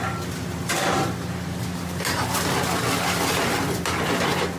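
Metal spoon and small steel bowl knocking and clinking against a frying pan as spices are tipped in and stirred: a few sharp knocks, the loudest about a second in, over a steady low hum.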